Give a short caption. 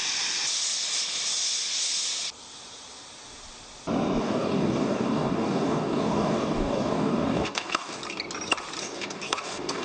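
Blacksmith metalworking sounds in a series of short shots: stretches of steady rushing noise, some deep and loud, broken by quick runs of sharp metallic strikes and clinks.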